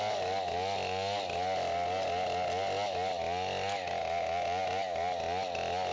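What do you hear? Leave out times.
Stihl 070 two-stroke chainsaw at full throttle cutting into a standing tree trunk, the engine pitch dipping and recovering as the chain loads up in the wood.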